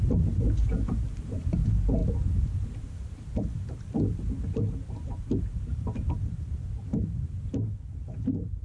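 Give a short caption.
Wind buffeting the microphone and small waves slapping against a fishing boat's hull, with scattered light knocks.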